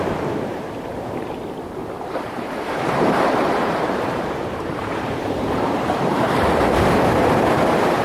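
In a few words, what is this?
waves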